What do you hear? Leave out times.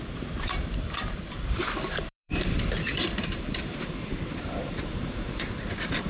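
Aluminium camping cooker pots and lids clinking and clattering against each other as the smaller pieces are nested inside the larger pot.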